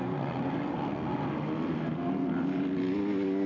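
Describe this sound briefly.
Motocross bike engines revving hard on a dirt race track, pitch climbing and dropping again and again with throttle and gear changes.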